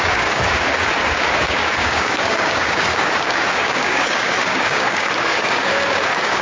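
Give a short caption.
Large crowd clapping steadily in a standing ovation.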